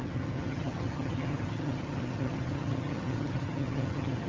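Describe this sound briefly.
Aquarium pump running with a steady low electrical hum, over the bubbling of the tank's air stones.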